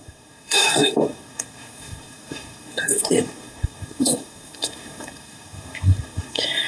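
Scattered light clinks and taps of a utensil against a glass mixing bowl while eggplant slices are tossed in a flour coating, a few of them ringing briefly.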